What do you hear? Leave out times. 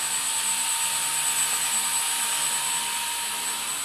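Homemade radio-controlled lawn mower built on an old electric wheelchair base, cutting grass with its spinning cutter discs: a steady high whine over a hiss.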